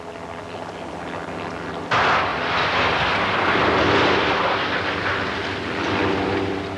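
A Class 46 diesel locomotive's Sulzer twin-bank engine approaches at high speed, growing louder. About one and a half seconds in comes a sudden loud crash as the locomotive hits the 50-ton nuclear flask at nearly 100 mph. The crash noise goes on for several seconds and gradually eases off.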